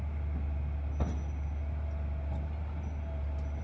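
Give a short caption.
Crawler excavator's diesel engine running steadily as the machine works and tracks.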